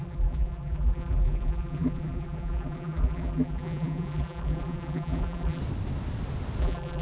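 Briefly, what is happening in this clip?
Steady, loud rushing wind and road noise from a car driving along a mountain road, heaviest in the low rumble, with no engine note or other sound standing out.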